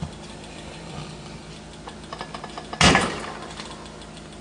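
Small clicks and ticks of hand tools and saw parts being handled at a workbench, then one sharp knock about three seconds in that rings out briefly.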